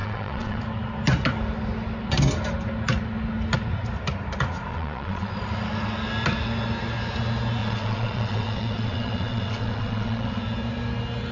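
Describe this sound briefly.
Basketballs bouncing on asphalt and striking the hoop.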